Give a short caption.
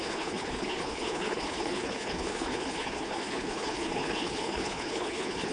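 A steady mechanical hum that holds at the same level throughout.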